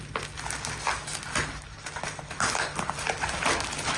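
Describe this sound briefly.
Plastic package wrapping being crinkled and torn open by hand, in irregular crackles and short sharp rips.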